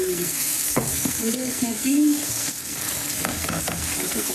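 Egg and chopped-vegetable mixture sizzling in oil in a non-stick frying pan, with a spatula scraping and tapping against the pan; a sharp tap about a second in, and a brief pitched sound about two seconds in.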